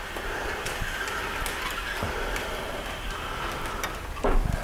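Windscreen cutting wire being drawn back and forth through the bonding of a van door's fixed glass: a faint scraping with a few light ticks, and a brief louder noise about four and a half seconds in.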